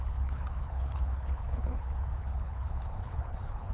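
A heavy low rumble on the microphone with soft, regular thuds of footsteps on grass as the camera is carried along.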